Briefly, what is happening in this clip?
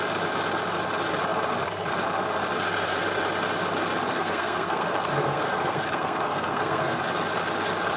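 Metal lathe running and turning down aluminium bar stock, a steady machining noise of spindle and cutting tool.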